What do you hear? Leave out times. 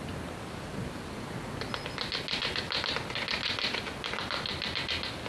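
Degus gnawing and crunching dry food.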